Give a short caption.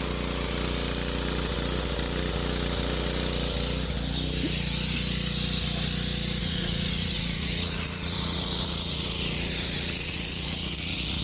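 A pressure washer runs, with its pump humming steadily under the hiss of water jets blasting from a 16-inch undercarriage cleaner against the car's underside and the concrete.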